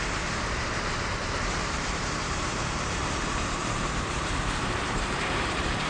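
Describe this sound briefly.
Honda CBR500R's parallel-twin engine running as the motorcycle is ridden along, a steady engine and road sound with no clear rise or fall.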